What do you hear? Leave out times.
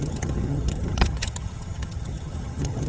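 Motorcycles running, mixed with a heavy low rumble and scattered crackles from wind on the microphone.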